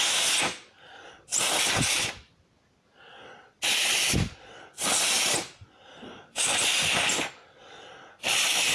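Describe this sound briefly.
A person blowing hard by mouth into the opened DualShock 4 controller's analog stick potentiometers: about thirteen short, forceful puffs of breath, often in pairs. The puffs are meant to clear dirt from the potentiometers' resistive track, the dirt that makes the stick cut out and move by itself.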